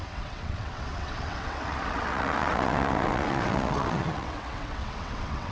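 Ford 6640 tractor's diesel engine running steadily as it pulls a rotary tedder through cut grass. About halfway through, a road vehicle passes close by, its noise rising and then fading away.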